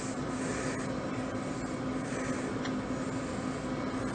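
Glassworking bench torch hissing steadily over a low hum, with a few faint high scraping sounds as the hot glass rod is pressed into the squeezer's jaws.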